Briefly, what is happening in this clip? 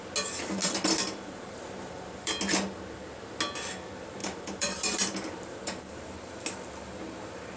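Metal spatula scraping and knocking against a frying pan while stirring and mashing a potato filling, in irregular clusters of scrapes over a steady background hiss.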